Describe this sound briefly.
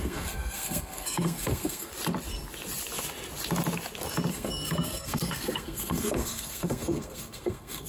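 Plastic-gloved hands patting and pressing a mugwort rice cake into roasted soybean powder on a stainless steel tray: soft, irregular pats, rustles and glove crinkles.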